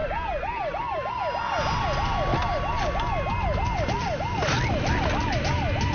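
Emergency vehicle siren in a fast yelp, its pitch sweeping up and down about four times a second. A second, longer tone glides slowly downward over it, and a low rumble comes in about two seconds in.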